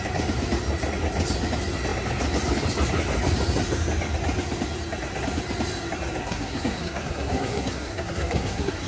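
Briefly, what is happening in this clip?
Steel wheels of a long freight train's tank cars rolling past, a steady rumble with clicking as the wheels cross rail joints.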